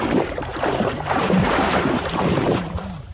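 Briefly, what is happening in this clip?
Shallow seawater splashing and sloshing in two stretches.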